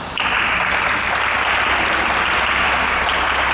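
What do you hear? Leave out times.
Audience applauding.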